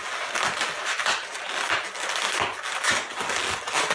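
Inflated latex twisting balloons squeaking and rubbing against each other as the spiralled pair is bent and squeezed into a candy-cane hook: a string of short, sharp squeaks and rubs at uneven intervals, roughly one every half second to second.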